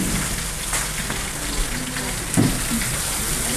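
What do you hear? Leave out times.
Food frying in hot oil, a steady crackling sizzle.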